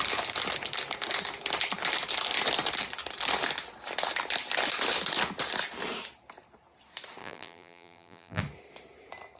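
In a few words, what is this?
plastic bag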